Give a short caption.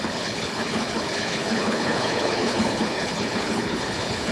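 Italo high-speed electric train passing close on the near track: a steady rumble of wheels on rail that builds.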